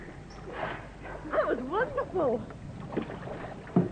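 A woman's excited wordless voice, quick rising and falling cries like laughter, about halfway through, over water splashing around a swimmer in a pool.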